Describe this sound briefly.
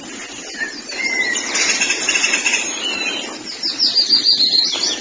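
Several birds calling and chirping over a steady high hiss.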